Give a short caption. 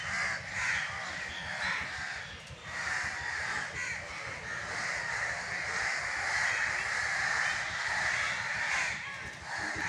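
A flock of crows cawing continuously, many calls overlapping without a break.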